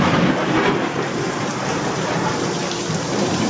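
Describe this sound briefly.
Close lightning strike: heavy rain hiss.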